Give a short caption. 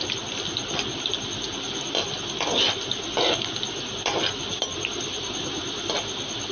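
Sliced onions frying in hot oil in a large metal karahi, sizzling as they cook toward golden brown, while a metal slotted spoon stirs and scrapes them with scattered clinks and knocks against the pan.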